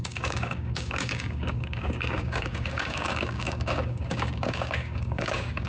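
Clear plastic bag crinkling and crackling in quick irregular crackles as its contents are pulled out by hand.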